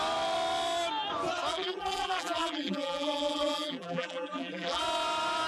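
Large crowd of protesters chanting a slogan in unison, in loud held phrases about a second long, one after another, with a short break about four seconds in.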